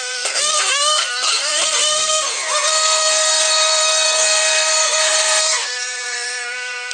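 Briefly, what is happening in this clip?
Gas-powered string trimmer running at high revs, its pitch dipping and recovering again and again as the line bites into thick weeds and tall grass.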